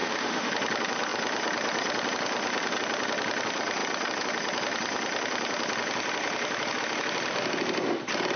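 Matco Tools pneumatic impact wrench running, hammering and hissing as it tightens a sway bar link nut while the stud is held with a wrench. It runs for about nine seconds, stops briefly, then fires again for a second or two near the end.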